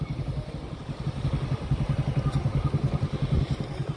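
A motor vehicle engine idling nearby, a steady rapid low pulsing with no change in speed.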